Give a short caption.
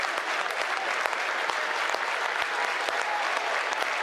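Crowd applauding steadily and without a break, with some voices mixed in.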